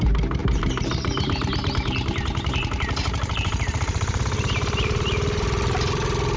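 Miniature model engine running with a fast, even chugging as it drives a small water pump. Birds chirp in the background.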